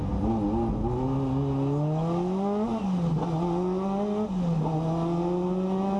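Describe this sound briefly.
Renault 5 Turbo rally car's turbocharged four-cylinder engine, heard from inside the cabin, driven hard through the gears: its pitch climbs and drops again with each shift.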